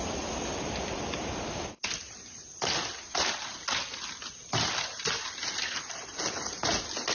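A steady hiss, then after a sudden break about one and a half seconds in, a run of sharp, irregular knocks, roughly two a second.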